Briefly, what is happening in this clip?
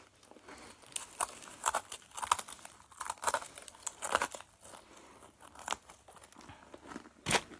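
Pretzel sticks being bitten, crunched and chewed in a hurry, mouthful after mouthful, as an irregular run of dry crunches.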